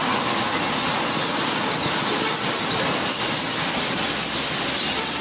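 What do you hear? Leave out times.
Outdoor dusk ambience: a steady faint hiss filled with many small chirps of birds and insects.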